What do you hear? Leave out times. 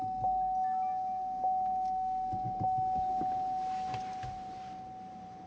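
Handling noises in a car: rustling, a few knocks and keys jangling.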